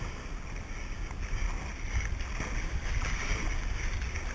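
Stand-up paddleboard being paddled: water swishing and lapping around the paddle blade and the board's nose, with a low wind rumble on the microphone.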